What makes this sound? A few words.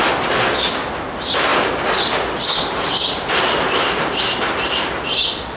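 bird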